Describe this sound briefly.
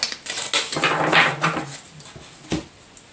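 A deck of tarot cards being shuffled by hand.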